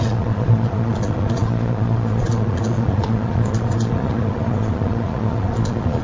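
Typing on a computer keyboard: irregular light key clicks, some in quick runs, over a steady low hum.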